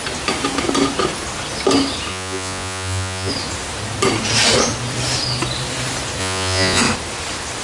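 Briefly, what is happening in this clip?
Metal slotted spoon clinking and scraping against a steel pot while digging through cooked rice, with about half a dozen sharp clinks spread irregularly.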